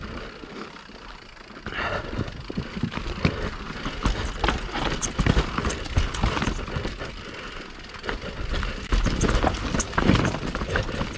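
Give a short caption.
Mountain bike descending a rocky trail: tyres and frame clattering and rattling over rocks in a dense, irregular run of knocks, over a low rumble.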